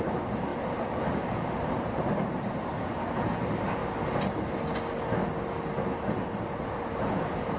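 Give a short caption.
JR East E233-5000 series electric commuter train running between stations.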